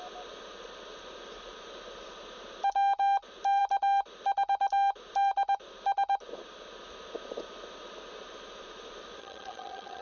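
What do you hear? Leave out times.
Ten-Tec Scout 555 HF transceiver on the 20 m band, sounding Morse code (CW) over a steady hiss of band noise from its speaker. A faint incoming CW signal is keyed through much of it.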